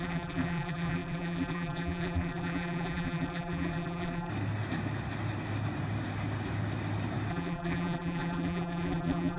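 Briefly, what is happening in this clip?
Bizon combine harvester running steadily while cutting and threshing grain: a diesel engine's constant drone with the machinery running under load.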